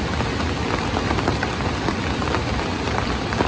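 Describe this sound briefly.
Steady rain falling on a camp awning overhead, with scattered sharper ticks of single drops.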